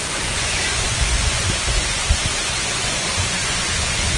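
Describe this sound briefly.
Waterfall pouring over a rock ledge into a pool: a steady rushing hiss of falling water.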